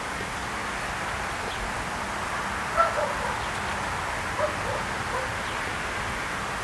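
Steady outdoor hiss with a few short bird chirps, the loudest about two and a half seconds in and more around four and five seconds in.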